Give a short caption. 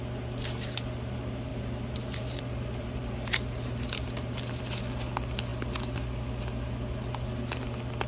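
A steady low hum with several constant tones, with scattered light crackles and clicks from parafilm plastic film being handled and stretched.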